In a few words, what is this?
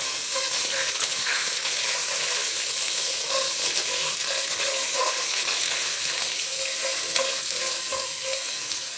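frying oil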